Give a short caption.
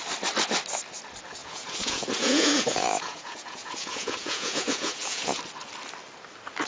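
Southern tamandua (tamanduá-mirim) giving a series of breathy huffs and hisses in its upright defensive stance, as it does when threatened.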